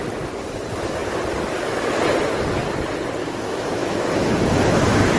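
Blizzard wind rushing steadily through trees, swelling louder in the second half, with gusts buffeting the microphone.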